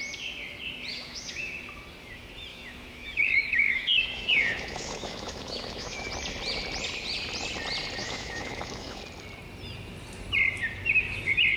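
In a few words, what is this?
bird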